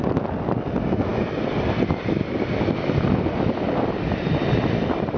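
Boeing 777-300ER's GE90 jet engines running at low taxi thrust as the airliner turns onto the runway: a steady rumble with a faint whine, and wind buffeting the microphone.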